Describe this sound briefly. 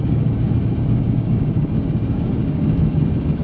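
A car driving at a steady speed, heard from inside the cabin: a steady low engine hum under even road and tyre noise.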